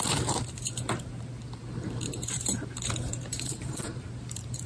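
Small metal lapel pins and costume jewelry clinking and tapping against each other as they are picked up and handled: a scatter of faint, light clicks.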